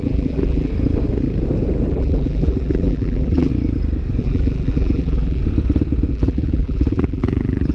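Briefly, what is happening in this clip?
A supermoto's engine running at road speed, heavily mixed with wind rush on the microphone.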